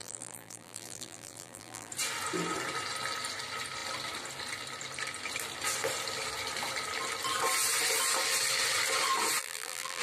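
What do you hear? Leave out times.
Metal spoon clinking and scraping against an aluminium pressure cooker as spices and paste are stirred in hot ghee, each knock with a short metallic ring.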